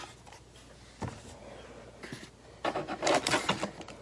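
Hands handling toy packaging: a click, a light knock about a second in, then about a second of rustling and crinkling about three seconds in.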